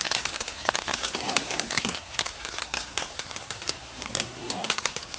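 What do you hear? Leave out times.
Heavy rain pattering on a tarp shelter and the leaf litter: a dense run of irregular drop ticks over a steady hiss.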